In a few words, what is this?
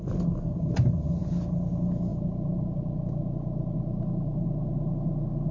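car engine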